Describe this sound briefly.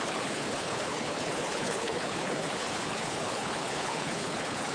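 Tsunami floodwater rushing through town streets: a steady, loud rushing of water with no let-up.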